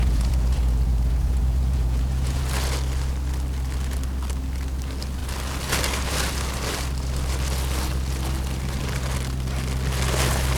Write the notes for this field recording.
sound debris in a nature: cellophane in the wind and a plane in the sky...